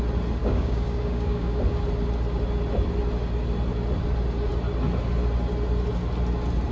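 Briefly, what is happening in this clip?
Cabin noise inside a 1999 Volvo B10L bus under way: a loud, steady low drone of engine and road, with a thin whine held above it.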